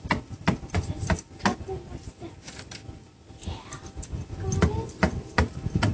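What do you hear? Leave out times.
Silver-laced Wyandotte hen pecking at the wooden floor of the coop, a quick irregular run of sharp beak taps.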